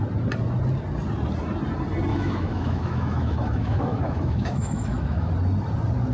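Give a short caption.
Road traffic on a busy city street: cars, buses and trucks running past in a steady rumble.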